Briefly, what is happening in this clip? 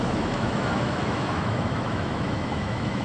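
Fukui Railway low-floor articulated tram running in toward the platform at low speed, its wheels rumbling on the street track.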